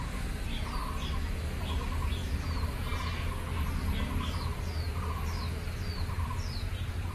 Hutoushan Park - Birdsong
Birdsong, Sony PCM D50 + Soundman OKM II
Taoyuan City, 公園, 11 September 2013, ~10:00